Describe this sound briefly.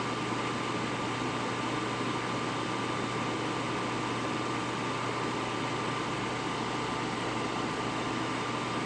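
Steady fan whir with a thin, high, unwavering whine, even and unchanging throughout.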